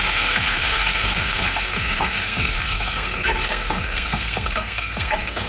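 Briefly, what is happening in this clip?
Spices, ginger-garlic, green chillies and coriander sizzling in hot oil in a stainless steel pot, stirred with a slotted steel spatula that scrapes the pot.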